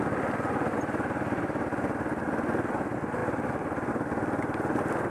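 Single-cylinder trail motorcycle engine running steadily while riding a dirt track, heard from on the bike.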